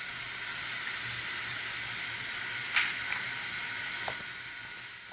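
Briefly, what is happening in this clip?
Steady hiss and low hum of mechanical-room equipment around running circulator pumps.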